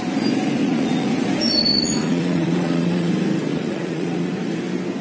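Steady low background rumble like road traffic, swelling slightly about two seconds in, with a brief cluster of high chirps at that point.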